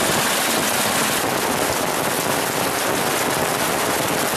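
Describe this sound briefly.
Heavy downpour at the peak of an intense rain burst: a steady, dense hiss of rain hammering the ground and flooded basins, with stormwater rushing through them.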